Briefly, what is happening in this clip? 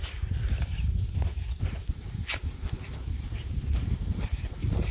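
Footsteps of a hiker walking on a dirt trail.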